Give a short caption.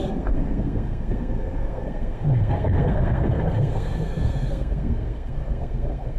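Scuba regulator breathing heard underwater: a rumble of exhaled bubbles.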